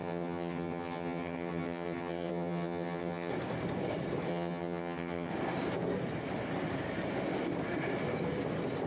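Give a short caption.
Sanyo 5000-series electric train running steadily at line speed, heard inside the cab: a continuous rolling noise of wheels on rail, with wheels clicking over rail joints.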